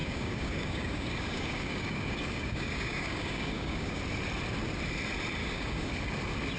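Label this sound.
waves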